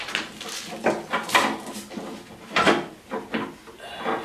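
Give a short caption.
Aluminium frame of a PowerMate L-1 stair-climbing hand truck being slid apart and handled: irregular metal knocks and scrapes.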